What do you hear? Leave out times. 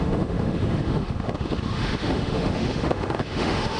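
Ski-Doo Formula two-stroke snowmobile engine revving as it comes at a jump.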